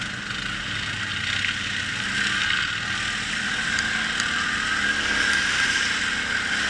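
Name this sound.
ATV engine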